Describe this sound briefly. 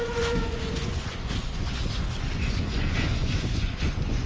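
Footsteps crunching on loose gravel ballast, with wind rumbling on the microphone.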